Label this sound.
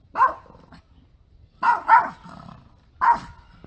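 dog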